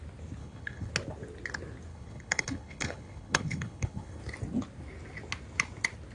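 A cat eating from a bowl, chewing with faint, irregular crunches and clicks.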